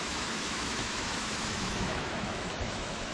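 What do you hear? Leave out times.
Steady rushing of a small waterfall spilling over rocks into a pool.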